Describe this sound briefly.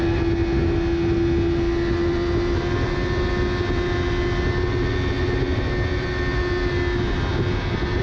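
2019 Yamaha R3's parallel-twin engine pulling at high revs at road speed, its steady tone rising and falling slightly through the bends, over heavy wind rush on the microphone.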